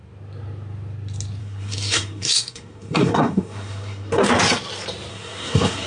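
Metal hand tools, wire strippers and pliers, clicking and clattering as they are handled and set down on a wooden workbench: a few sharp clicks, the loudest clatter about four seconds in, over a low steady hum.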